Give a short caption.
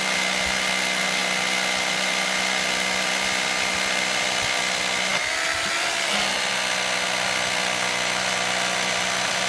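Corded hammer drill boring a hole into granite with a 3/8-inch bit, running steadily with a high motor whine.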